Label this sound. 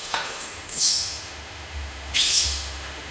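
monkey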